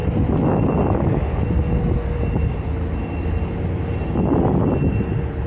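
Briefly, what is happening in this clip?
Onewheel GT electric hub motor whining steadily as the board rides along, its pitch wavering slightly with speed, under a low wind rumble on the helmet-mounted microphone. Scattered short knocks from the wheel running over bumps and seams.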